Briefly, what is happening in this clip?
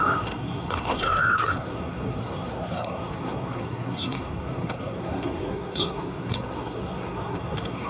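Close-up eating sounds: chewing of noodles and boiled egg, with small wet ticks and a couple of sharp clicks of a utensil.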